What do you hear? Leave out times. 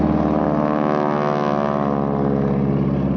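Radial engine and propeller of a biplane making a low pass, running steadily.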